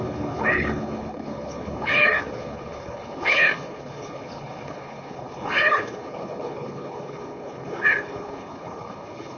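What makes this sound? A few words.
cat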